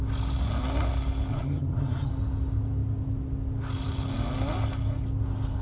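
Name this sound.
snoring person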